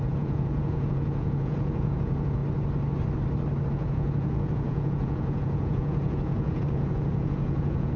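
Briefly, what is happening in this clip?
Semi truck's diesel engine droning steadily at highway cruising speed, heard from inside the cab with road noise.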